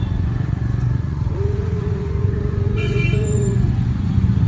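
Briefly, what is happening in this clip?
Street traffic: the steady rumble of passing motorcycles and cars.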